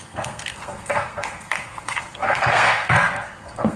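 Metal spoon stirring a thick sauce in a small glass bowl, with light clinks of the spoon on the glass, and a louder rushing sound about two and a half seconds in.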